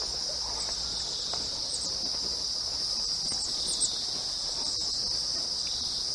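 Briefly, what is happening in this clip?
A steady, high-pitched insect chorus, an unbroken shrill drone with a few faint ticks beneath it.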